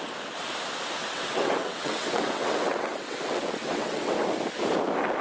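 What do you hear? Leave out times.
Pacific surf breaking and washing up a sand beach, a continuous rush of waves.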